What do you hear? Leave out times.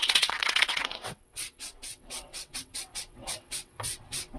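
A thump.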